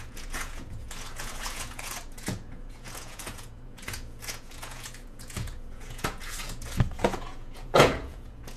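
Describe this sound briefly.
Plastic wrapping of a Donruss football hobby box and its card packs crinkling and tearing as they are opened.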